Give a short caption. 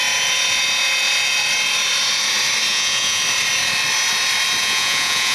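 Angle-grinder motor of a homemade electric outboard running flat out, wired direct without its speed control and with the switch locked on, driving the propeller: a loud, steady whine made of several held high tones over a rushing noise.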